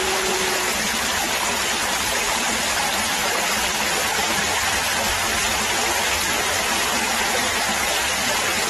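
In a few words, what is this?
stream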